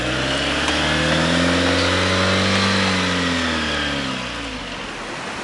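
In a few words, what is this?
car engine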